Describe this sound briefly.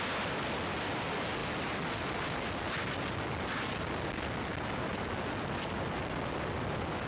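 Steady rushing wind buffeting the microphone of an action camera on a motorcycle at highway speed, drowning out the engine.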